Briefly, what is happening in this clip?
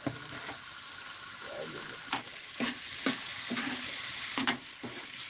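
Tomato and spice masala sizzling in oil in a kadhai, stirred with a long metal spatula that scrapes and clicks against the pan at irregular moments over the steady hiss of frying.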